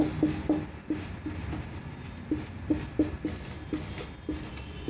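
Marker pen writing on a whiteboard: a string of short, irregular squeaks and taps as the strokes are drawn.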